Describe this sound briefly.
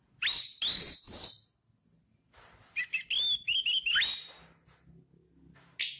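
Orange-headed thrush singing.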